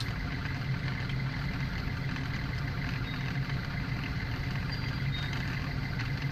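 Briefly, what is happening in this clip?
PrintLite 3D FDM printer running mid-print: a steady low hum of its motors.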